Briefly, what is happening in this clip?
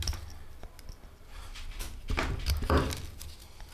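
Carving knife cutting into hard black locust (Robinia) wood.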